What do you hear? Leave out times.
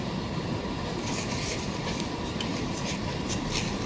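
Scissors cutting into a small thin plastic pot: faint, irregular short scratchy snips and scrapes.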